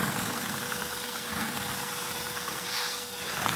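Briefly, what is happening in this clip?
LEGO inline-four vacuum engine running on suction from a vacuum cleaner hose, the vacuum's motor noise mixed with the engine's own running.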